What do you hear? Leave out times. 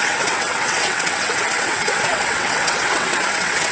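Steady forest ambience: an even hiss with a thin, high steady tone above it and a few faint ticks.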